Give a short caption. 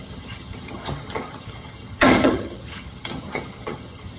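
1922 Mack AB engine being turned over slowly by hand crank.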